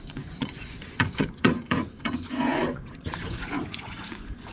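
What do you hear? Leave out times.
Small boat on a lake: water against the hull and wind on the microphone as a steady low rumble, with a string of sharp knocks and clicks.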